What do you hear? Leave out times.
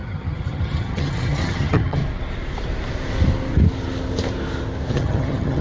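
A person climbing out of the driver's seat of a 2021 Honda Civic: a few muffled knocks and handling sounds from the door and body.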